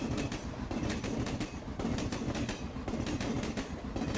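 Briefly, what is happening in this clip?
Passenger coaches passing at speed, their wheels clattering over the rail joints in a fast, even clickety-clack.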